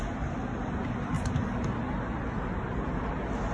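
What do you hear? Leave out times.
Steady low rumble of distant city road traffic, with a couple of faint clicks.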